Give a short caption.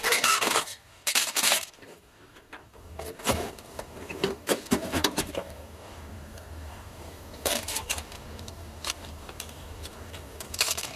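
Thin titanium panels of a folding camping wood stove clinking and clanking as it is handled and assembled, in an irregular run of metallic clatters and scrapes.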